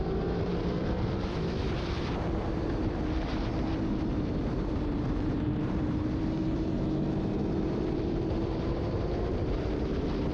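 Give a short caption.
Sport motorcycle engine running at high revs under heavy wind rush, its pitch slowly rising and falling with the throttle.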